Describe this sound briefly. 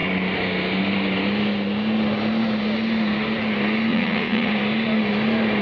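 Diesel engine of a red International pulling tractor at full throttle, dragging a pulling sled. It makes a loud, steady drone whose pitch wavers slightly.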